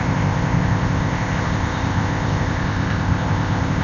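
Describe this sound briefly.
Heavy diesel engine idling steadily, a constant low hum that neither rises nor falls.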